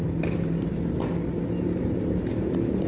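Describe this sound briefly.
Steady low outdoor rumble, with about five sharp clicks scattered through it.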